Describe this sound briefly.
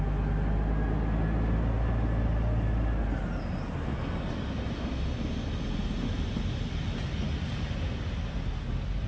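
A rail vehicle's engine idling: a steady low hum whose pitch shifts a couple of times.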